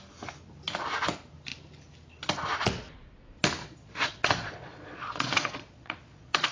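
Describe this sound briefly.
A fingerboard flicked and landed over and over: irregular sharp clicks and clacks of the board popping and its wheels hitting a fingerboard ledge and tabletop, with short scrapes between them as trick after trick is attempted.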